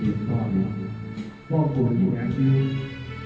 Traditional funeral ceremony in Taiwan, Zoom H4n + Soundman OKM II